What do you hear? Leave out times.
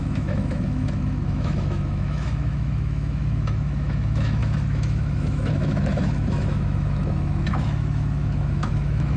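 The engine of a small tractor-backhoe runs steadily under load as it drags an old panel truck across gravel, with scattered clanks and knocks.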